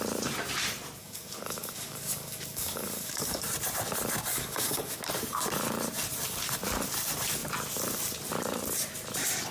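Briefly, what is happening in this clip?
A cat purring inside a paper carrier bag, with the bag's paper rustling and crinkling now and then.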